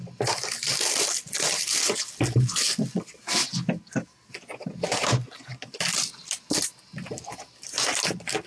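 Plastic shrink wrap being torn and crinkled off a box of trading cards, in many short rips. The cardboard box is opened near the end.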